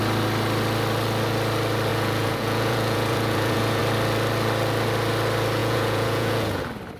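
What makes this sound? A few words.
lawn mower engine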